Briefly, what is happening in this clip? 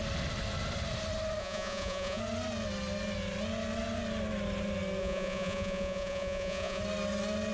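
Motors and propellers of a 5-inch FPV quadcopter (iFlight Titan XL5) in flight.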